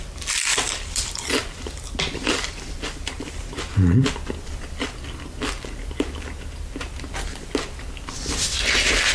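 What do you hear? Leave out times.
Biting into and chewing a Taco Bell crunchy taco close to the microphone: the hard corn taco shell crunches and cracks in sharp bites.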